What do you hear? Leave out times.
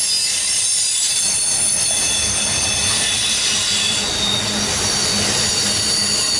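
Railroad cars rolling past with their steel wheels squealing, several high, shifting tones that come and go over a steady rumble from the train.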